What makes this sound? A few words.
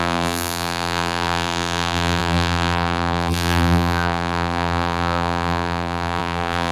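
lorry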